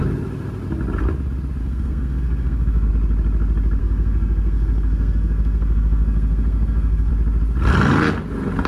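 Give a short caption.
2019 Aston Martin Vantage's Mercedes-AMG M177 twin-turbo V8 blipped through its exhaust: a series of sharp revs from idle, a quieter idle.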